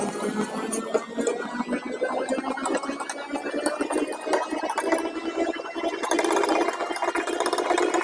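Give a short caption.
Steel palette knife working thick wet paint against a flat surface, giving a continuous sticky squishing and scraping full of small crackling clicks.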